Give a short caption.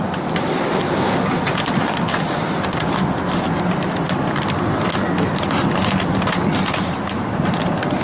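A 3x3 Rubik's cube being solved by hand, its plastic layers clicking and clacking as they are turned in quick, irregular runs.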